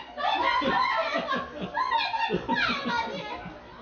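A woman laughing hard and uncontrollably in loud, high-pitched bursts, with other voices laughing along.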